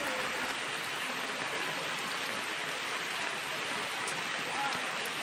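Heavy rain falling steadily onto floodwater, an even hiss.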